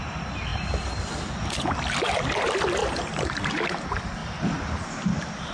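Kayak paddle stroke through river water: a cluster of splashes and drips about one and a half seconds in, lasting roughly two seconds, over faint steady outdoor background.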